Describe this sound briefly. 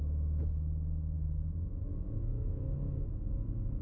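The 2020 Kia Sorento's 2.2-litre turbo-diesel four-cylinder, heard from inside the cabin, accelerating hard from a standstill.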